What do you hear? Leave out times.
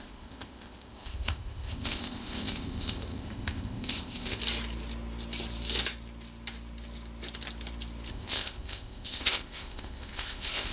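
Blue painter's tape being peeled and torn off a foam model-seaplane float in a string of short, irregular rips, some of it stuck down with dried urethane glue, and the removed tape crumpled.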